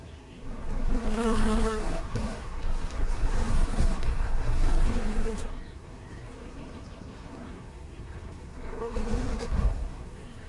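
A bee buzzing in flight: a wavering hum that starts under a second in, stays loud for about five seconds, drops away, then swells again near the end.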